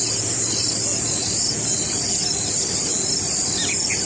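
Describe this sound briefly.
Crickets chirring in a steady, high-pitched chorus with a rapid pulsing, and a few faint short chirps over it.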